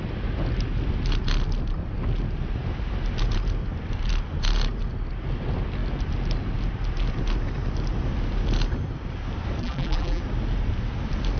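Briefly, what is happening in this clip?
Wind buffeting the microphone of a camera riding on a moving bicycle, a steady low rumble, with frequent sharp clicks and rattles from the bike and road.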